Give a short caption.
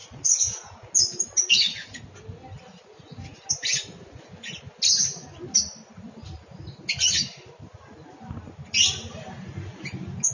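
Lovebirds giving short, shrill chirps and squawks, a dozen or so at irregular intervals.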